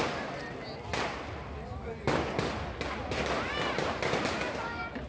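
Firecrackers going off in repeated loud bursts of crackling, with a crowd of voices shouting over them.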